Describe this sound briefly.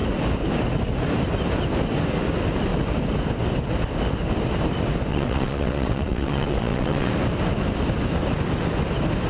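BMW F650GS motorcycle cruising at a steady speed: engine running under a constant rush of wind and road noise on the GoPro microphone.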